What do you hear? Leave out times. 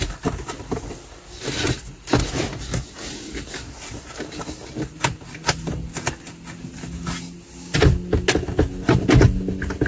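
Plastic instrument-cluster surround being pressed and worked into the dashboard: scattered clicks, knocks and rustling as its trim tabs seat.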